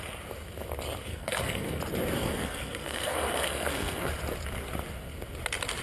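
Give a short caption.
Ice hockey skate blades gliding and scraping on rink ice under a steady low rumble, with several sharp clicks scattered through.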